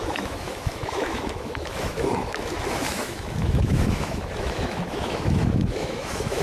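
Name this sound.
river and wind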